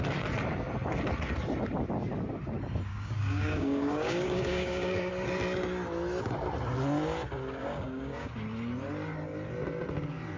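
BMW drift car with a sequential dogbox gearbox, engine revving hard up and down while its tyres squeal as it slides sideways through a corner. A rough rushing noise at first, then the engine note climbs, holds, drops and climbs again.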